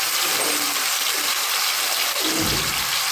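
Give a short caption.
Chopped onion, garlic and peppers sizzling in hot oil in a black frying pan as they are scraped in off a plate with a wooden spoon, with a few light clicks of spoon on plate.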